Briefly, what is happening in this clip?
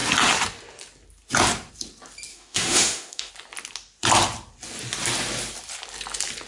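Hands kneading and squeezing a large lump of old slime mixed with clay.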